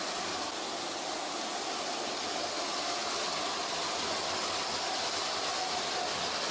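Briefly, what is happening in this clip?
Motorised Lego trains (a Horizon Express and a green passenger train) running on plastic Lego track: a steady motor whine and wheel rattle that swells and fades as they pass.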